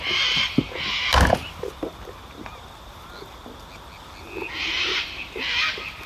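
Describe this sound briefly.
Two mini goat bucks clashing heads in a dominance fight.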